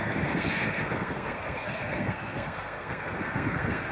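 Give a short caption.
Wind buffeting the microphone in irregular low rumbles over a steady rushing noise, with a small steam locomotive working up a mountain line in the distance.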